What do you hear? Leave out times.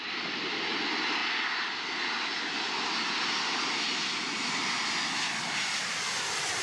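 Jet engines of a Boeing C-17 Globemaster III on final approach, growing steadily louder as it comes in.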